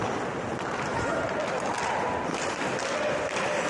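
Ice hockey arena crowd noise during live play, with skates scraping the ice and a few sharp clacks of sticks and puck.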